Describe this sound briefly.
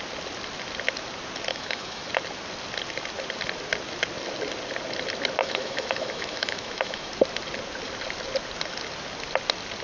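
Underwater coral-reef crackle: many faint, scattered sharp snaps over a light hiss, the crackling of snapping shrimp.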